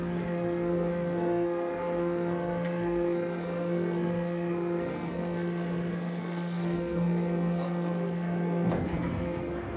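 Hydraulic metal compactor running, with a steady mechanical hum from its pump motor. A brief knock comes near the end.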